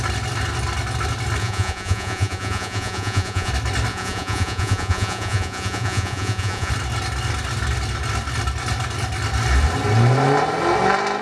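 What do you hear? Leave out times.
Exhaust of a 2008 Ford Mustang with a big aftermarket camshaft, idling with a lumpy thumping.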